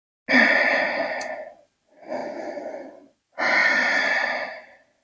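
A woman breathing deeply and audibly while holding a stretch: three long breaths of about a second each, the middle one quieter.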